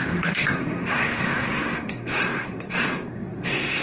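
Aerosol spray-paint can spraying in a series of short hissing bursts with brief pauses between them, with a couple of sharp clicks in the first half-second.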